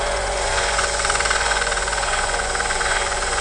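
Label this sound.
belt sander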